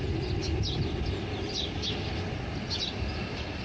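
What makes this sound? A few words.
birds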